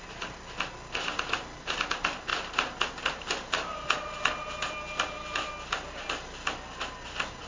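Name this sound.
ambience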